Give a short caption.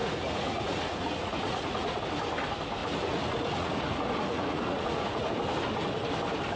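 Steam-powered sawmill running: a steady hiss of steam over the mechanical noise of the steam engine and the saw carriage.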